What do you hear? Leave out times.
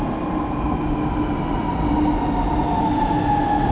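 Chennai Metro electric train running, with a steady low hum under a motor whine that slides down in pitch several times in a row.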